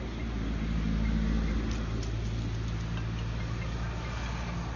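A car engine running close by: a steady low hum that swells about a second in and holds. A few sharp clicks come in the middle.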